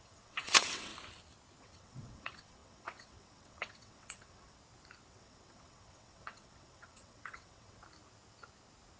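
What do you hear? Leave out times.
Cat teaser wand with feathers and a pompom being flicked over carpet: scattered light taps and ticks.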